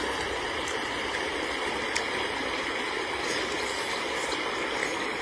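Steady rush of a shallow river running over rocks, with a few faint clicks.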